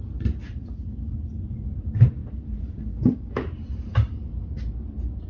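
Five dull knocks of tools and leather being handled on a workbench, the loudest about two seconds in, over a low steady rumble.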